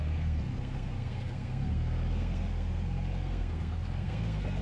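V8 engine of a lifted UAZ off-road truck, heard from inside the cab as the truck crawls along a muddy track in low gear. It runs at steady low revs, its pitch shifting a little as the throttle changes.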